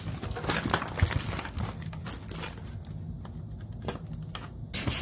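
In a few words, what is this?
plastic crinkling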